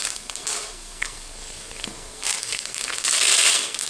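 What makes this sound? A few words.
plastic wrap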